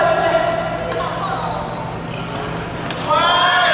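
Several voices talking in an echoing sports hall, with a couple of sharp clicks of badminton rackets striking the shuttlecock about two seconds apart. A louder voice calls out near the end.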